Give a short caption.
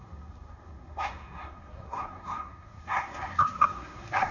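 A dog barking.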